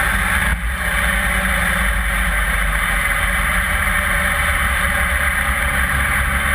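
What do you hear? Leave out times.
Turbocharged Nissan RB30 straight-six drag engine launching and pulling through a full quarter-mile pass.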